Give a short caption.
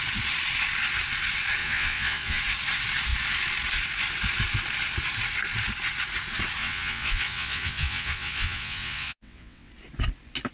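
Grated beetroot cooking in butter and sugar in a frying pan, sizzling steadily.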